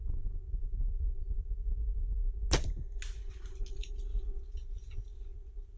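Compound bow shot: one sharp snap of the string and limbs releasing about three seconds in, followed by a couple of seconds of scattered crackling and rustling, over a steady low rumble.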